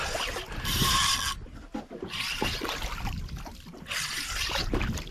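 Large spinning reel being cranked in repeated bursts of about a second or so, a whirring rasp with short pauses between, as a hooked fish is pumped and wound up toward a boat. A low rumble of wind and water runs underneath.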